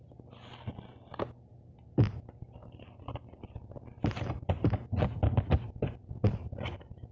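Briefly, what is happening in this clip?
Hands handling a cardboard box: taps, scrapes and rustles as the inner box slides out and its flaps are folded open.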